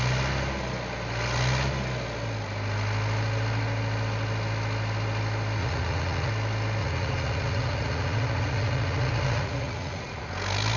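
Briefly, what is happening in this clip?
International 654 tractor engine revving up and down under load in deep mud.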